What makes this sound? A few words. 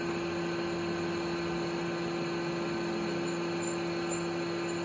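lathe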